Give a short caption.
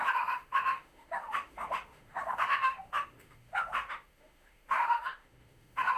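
Dog barking over and over, about a dozen short barks in quick, uneven succession.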